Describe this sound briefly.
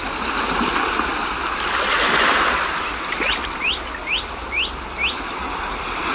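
Outdoor nature ambience.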